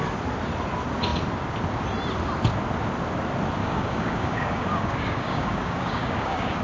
Park ambience in Moscow
Children's park in Moscow, distant traffic. May 2015.
ZOOM H2n
ambience, field-recording, kids, moscow, park